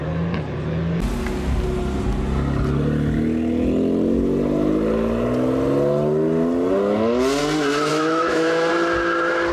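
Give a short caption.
BMW M performance cars accelerating hard, the engines revving up through the gears with sudden pitch drops at each shift.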